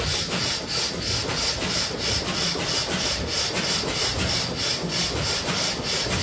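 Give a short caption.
Turner Fricke large four-cylinder stationary gas engine, with 13 x 13 inch cylinders, running steadily with a fast, even beat.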